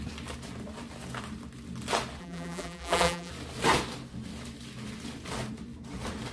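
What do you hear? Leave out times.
A FedEx envelope and the wrapping inside it being torn open and handled.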